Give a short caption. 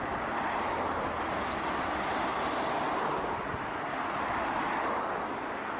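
Road traffic on a busy street: cars, vans and a lorry passing in a steady stream, the noise swelling and easing as vehicles go by.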